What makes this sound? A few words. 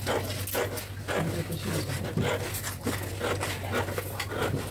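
scissors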